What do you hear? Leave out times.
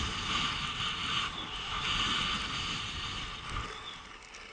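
Skis hissing and scraping over groomed snow, with wind rushing past the camera, while skiing downhill.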